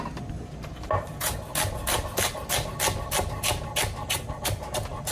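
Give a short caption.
Chef's knife slicing an onion on a wooden cutting board.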